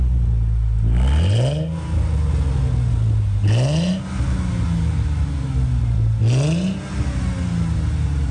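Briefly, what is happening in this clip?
Exhaust of a Mercedes-Benz CLK 320's V6, its catalytic converters cut out and a tuned aftermarket muffler with dual tips fitted.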